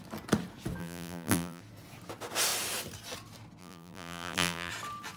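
A cardboard box being opened. Scissors snip and click through the packing tape, then there is a loud rasping scrape as the styrofoam insert is worked out of the box about two and a half seconds in. Crinkling of a plastic wrapper comes near the end.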